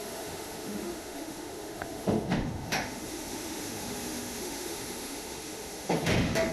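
Tall pull-out museum gun display panel sliding on its track. Knocks come a little over two seconds in, and a louder clatter about six seconds in.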